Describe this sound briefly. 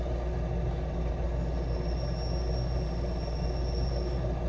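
Intermodal freight train's cars rolling past: a steady rumble of steel wheels on rail, with a few brief faint high squeals from the wheels.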